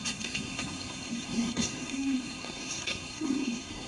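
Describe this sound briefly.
A metal spoon clinking and scraping against a rice cooker's metal inner pot while stirring a stew, over faint sizzling. There are a few sharp, briefly ringing clinks.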